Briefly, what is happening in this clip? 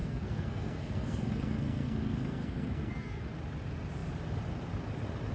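A songthaew pickup-truck taxi's engine running with a steady low rumble, heard from its open rear bench as it moves slowly in city traffic. The noise of surrounding road traffic is mixed in.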